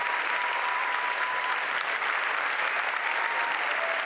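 Audience applauding steadily, with a faint held tone that stops about one and a half seconds in.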